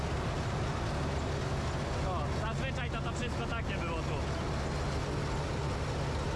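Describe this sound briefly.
Massey Ferguson 86 combine harvester running steadily while harvesting grain, its diesel engine and threshing machinery heard loud and unbroken from inside the cab.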